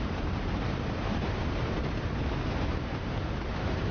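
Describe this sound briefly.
Soundtrack of a projected art video.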